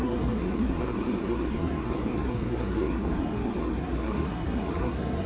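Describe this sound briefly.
Chicago 'L' Blue Line rapid-transit train running between stations, heard from inside the car: a steady rumble of wheels on rail with a steady hum.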